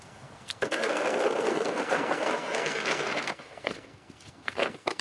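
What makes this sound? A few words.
snow shovel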